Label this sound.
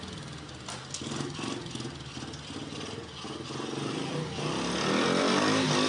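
pit bike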